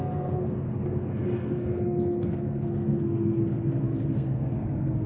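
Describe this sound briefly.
MAZ 103 city bus heard from inside the passenger cabin while under way: steady engine and drivetrain hum with a whine that slowly falls in pitch.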